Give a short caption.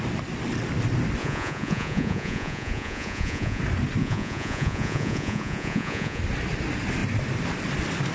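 Sea waves washing against shoreline rocks in a steady wash, with wind buffeting the microphone in an uneven low rumble.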